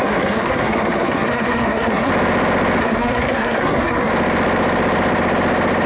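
A vehicle engine idling steadily close by: an even, rapid running beat that holds at one speed throughout.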